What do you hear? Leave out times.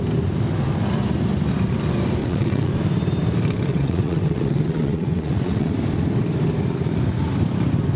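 Steady rumble of road traffic, motorcycle and car engines running and creeping forward in a slow, congested city lane.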